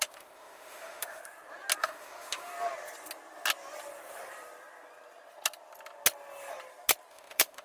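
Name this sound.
wood handling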